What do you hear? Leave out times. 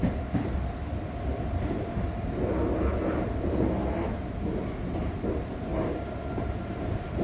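Cabin noise inside a retrofitted resistor-control Line 1 electric multiple unit train on the move: a steady low rumble of wheels on the rails, with scattered light clicks.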